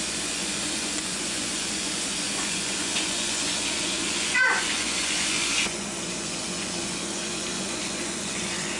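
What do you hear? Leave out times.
Garden hose spraying water onto a wet concrete patio, a steady hiss.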